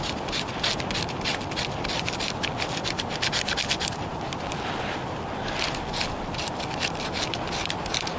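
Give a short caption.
Knife blade scraping damp birch bark against a stone, shaving it into tinder for a fire steel: a quiet, rapid run of short scratchy strokes.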